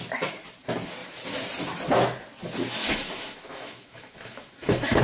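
A heavy cardboard hoverboard box being lifted and shifted, with cardboard rustling and knocks. Two louder thumps come about two seconds in and near the end, and the second is the loudest.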